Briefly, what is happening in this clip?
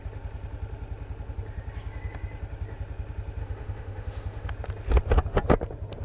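Yamaha LC135 fuel-injected 135 cc single-cylinder four-stroke idling steadily just after a start.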